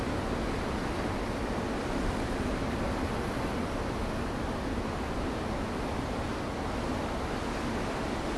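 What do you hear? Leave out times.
Rough surf breaking over rocks along a rocky shore: a steady, continuous roar and wash of waves with no single break standing out.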